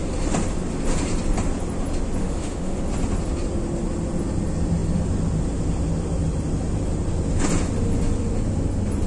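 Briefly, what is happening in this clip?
Inside a moving city bus: steady engine and road noise, with a few sharp rattles or knocks from the cabin.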